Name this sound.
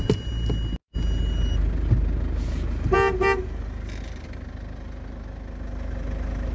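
car horn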